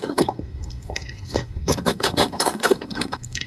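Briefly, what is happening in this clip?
A person eating Buldak fire noodles mixed with blue Takis chips: wet slurping and chewing with crunchy bites, coming as many short, irregular mouth sounds.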